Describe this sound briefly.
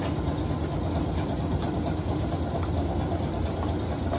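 Hiroshima Electric Railway 1900-series tram running: a steady low hum and rumble.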